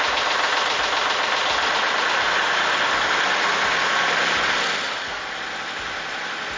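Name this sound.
tractor engine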